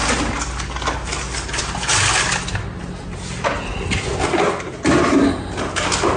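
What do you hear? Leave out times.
Rustling and clattering of things being handled indoors.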